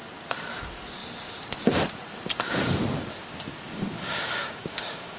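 Socket cap screws being backed out of a cast-iron gear housing cover with fingers and a hex key: scattered light metallic clicks and small scrapes, several of them around one and a half seconds in.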